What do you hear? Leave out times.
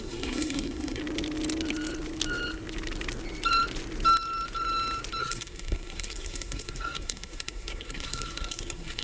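Close-miked eating sounds: wet chewing and mouth smacking with many small clicks and crackles, as food is picked up and eaten with the fingers.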